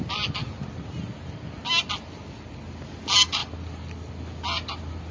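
A bird calling repeatedly outdoors: five short, harsh honking calls, one about every second and a half.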